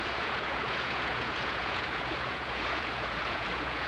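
Steady, even hiss with no distinct event, the background noise of the soundtrack in a pause between lines.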